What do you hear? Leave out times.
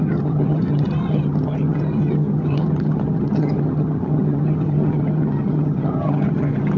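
Loud, steady low rumble inside the cabin of an Airbus A330-200 as it lands and rolls down the runway: engine and airflow noise heard through the fuselage.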